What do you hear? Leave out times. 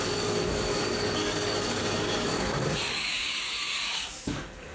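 Haas VF-2 vertical CNC machining center running: steady spindle whine with the hiss and splash of flood coolant as it mills small metal parts.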